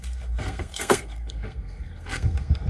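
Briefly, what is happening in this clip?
Scattered light clicks and small metallic rattles of handling as the phone is carried to the trailer's open doorway, over a steady low rumble.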